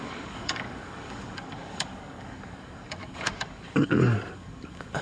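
Scattered small clicks and taps as a horn button and its trim ring are pushed and fiddled into a Nardi steering wheel's hub, the button not seating. About four seconds in, a brief grunt-like voice sound.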